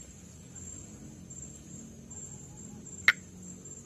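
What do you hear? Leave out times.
Northeastern monkey frog (Pithecopus nordestinus) calling.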